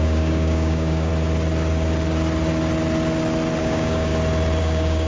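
Cessna 152's four-cylinder engine and propeller droning steadily at a constant pitch, heard from inside the cockpit with the power on for a stall entry. A thin high tone comes in near the end.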